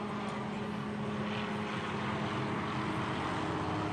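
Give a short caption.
Helicopter circling overhead, a steady drone whose pitch drifts slightly up and down as it moves.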